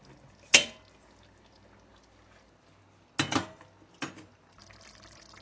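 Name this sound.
kitchen tap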